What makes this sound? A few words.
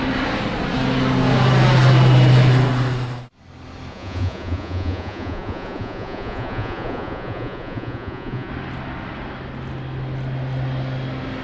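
aircraft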